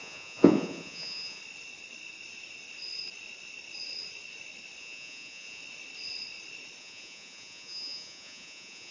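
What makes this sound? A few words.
insect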